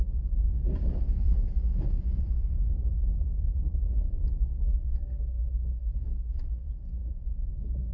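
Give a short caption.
A car driving along a rough, patched country road: a steady low rumble of road and engine noise, with a few brief knocks scattered through it.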